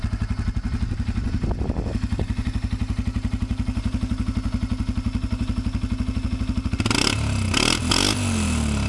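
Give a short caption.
Polaris Sportsman 500 H.O. ATV's single-cylinder four-stroke engine started with the key.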